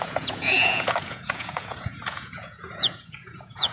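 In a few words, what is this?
chick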